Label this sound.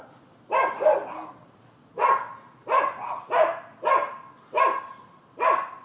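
dog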